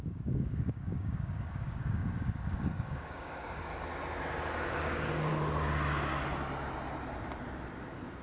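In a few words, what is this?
car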